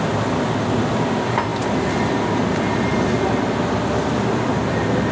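Leblond Model NI heavy-duty engine lathe running under power: a steady mechanical drone, with a single sharp click about one and a half seconds in.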